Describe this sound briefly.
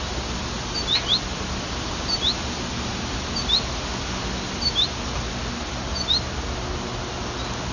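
Small songbirds chirping.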